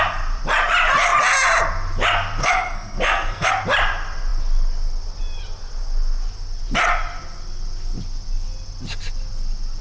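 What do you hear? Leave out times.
Canine barking and yipping.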